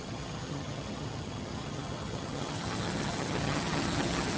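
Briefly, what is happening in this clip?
Storm surf on the Black Sea: large waves breaking and washing over the shore and concrete breakwaters in a steady, dense rushing noise.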